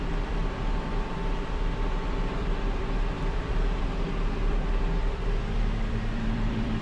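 Tractor engine running steadily, heard from inside the cab; its note changes about five and a half seconds in, when a deeper steady hum comes in.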